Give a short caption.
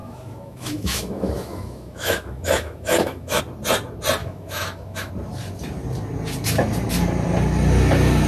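Scissors cutting through cloth.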